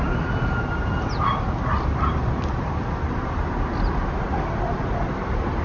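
A dog barking faintly, a few short yips about one to two seconds in, over a steady low rumble.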